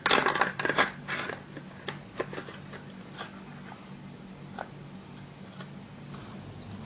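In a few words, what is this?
handling noise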